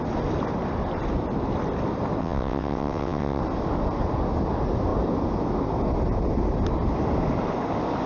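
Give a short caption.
Ocean surf breaking and washing in at the shoreline, a steady rushing wash, with wind buffeting the microphone.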